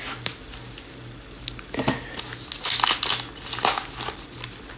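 A trading-card wax pack's wrapper being snipped with scissors and crinkled as it is opened and the cards are pulled out: scattered soft crinkles and a sharp click just before four seconds in, over a faint low hum.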